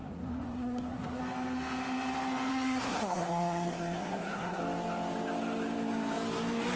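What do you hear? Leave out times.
Citroën hatchback hillclimb car's engine running hard at high revs as it approaches and passes close by.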